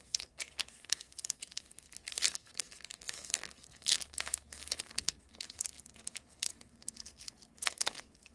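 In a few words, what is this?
card pack wrapper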